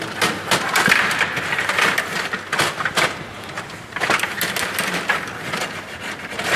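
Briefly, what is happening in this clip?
Stiga table hockey game in play: rapid clacking and rattling of the control rods and plastic players.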